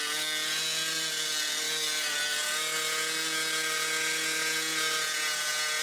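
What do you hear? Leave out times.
Small glow-fuel nitro engine of an RC model airplane running flat out on a break-in test, a loud, steady buzz whose pitch wavers slightly.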